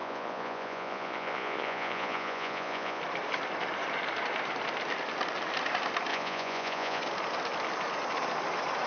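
Gauge 1 live steam model trains running on a layout, their wheels clicking over the rail joints against a steady background hiss; the clicking is busiest in the middle.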